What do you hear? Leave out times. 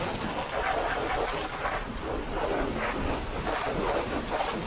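Garden hose spray nozzle rinsing water over a car's paint.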